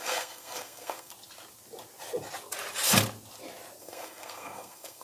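Rustling and rubbing as a mesh running shoe is handled and turned over against tissue paper in its cardboard box, in several short scrapes with the loudest about three seconds in.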